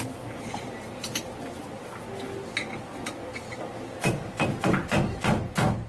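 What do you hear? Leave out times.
Hammer blows on a screwdriver wedged under the metal end cap of a Jeep Wrangler JK front driveshaft's CV joint, driving the cap off. A few scattered knocks come first.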